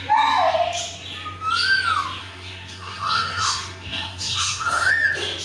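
Alexandrine parakeet giving a short whistled call that rises and then falls, about four times, roughly a second and a half apart, with softer high chirps between.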